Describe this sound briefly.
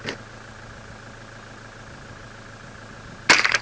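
A single shot from a Kriss Defiance DMK22C .22 rifle.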